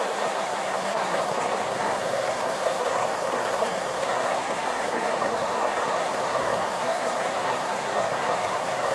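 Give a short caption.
Steady rushing cabin noise of a coach bus driving at freeway speed, heard from inside: road and wind noise with a low engine hum that comes and goes underneath.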